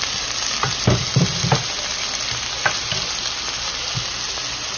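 Chopped aromatic vegetables (onion, garlic, celery, sweet and hot peppers) sizzling steadily in hot fat in a frying pan. A few sharp knocks come through it, the loudest about a second in.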